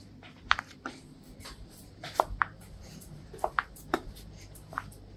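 A whippet's claws clicking faintly and irregularly on a tiled floor as it walks.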